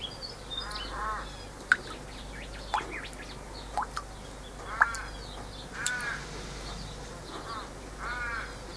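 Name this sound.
dripping water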